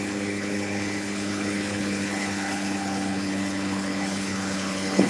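A vehicle engine running steadily at a constant speed, a single hum that holds the same pitch throughout.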